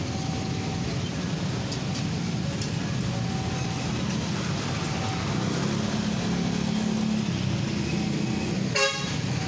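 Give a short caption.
Busy road traffic, a steady rumble of motorcycle and truck engines passing close by.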